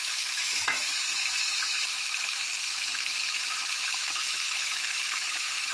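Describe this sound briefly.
Whole fish shallow-frying in hot oil in a nonstick pan: a steady sizzling.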